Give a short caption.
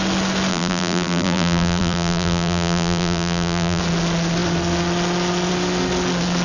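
Motorcycle engine running under way.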